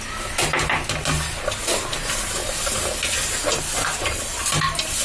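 Parboiled potato strips being tossed by hand with corn flour in a stainless steel bowl, with irregular clicks, knocks and scrapes against the metal as they are coated.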